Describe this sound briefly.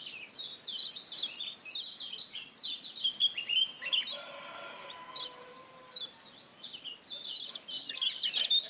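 Kecial kuning (Lombok yellow white-eye, a Zosterops) giving rapid, excited 'ciak' chirps.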